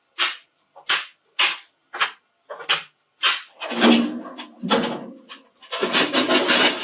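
Thin metal pieces set down one at a time on a ribbed metal baking tray: about seven sharp clinks, roughly two-thirds of a second apart. Near the end comes a longer, denser metallic clatter.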